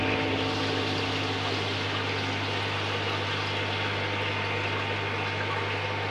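Aquarium pump humming steadily under a constant wash of water noise in the fish tank.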